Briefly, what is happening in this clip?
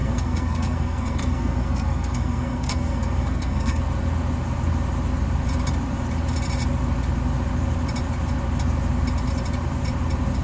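Steady low hum, unchanging throughout, with faint scattered crackles on top.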